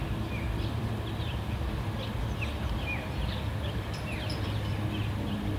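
Small birds chirping here and there, short scattered calls, over a steady low rumble.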